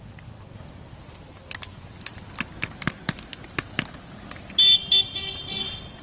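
A run of about ten sharp clicks or taps over a steady outdoor background, then a vehicle horn honked in four short blasts, the loudest sound here.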